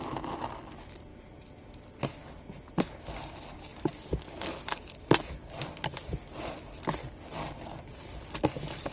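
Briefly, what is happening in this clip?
Hands crushing, rubbing and patting powdery gym chalk and cornstarch reform in a tray.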